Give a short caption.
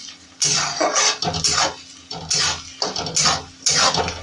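A spatula stirring and scraping onions frying in oil in a metal kadhai.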